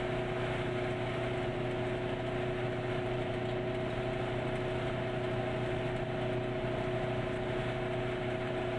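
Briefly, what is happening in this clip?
Goggomobil's two-stroke twin engine running steadily at cruising speed, heard from inside the car. The engine note drifts slightly lower over the stretch.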